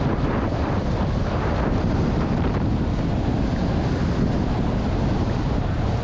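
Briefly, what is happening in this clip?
Heavy wind buffeting the microphone of a skier's camera during a fast descent on a groomed piste, over the hiss and scrape of skis on packed snow.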